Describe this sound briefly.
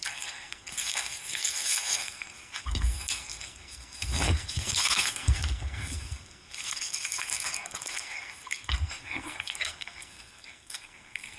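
Crisp rustling and crinkling close to the microphone in several bursts, with a few dull bumps.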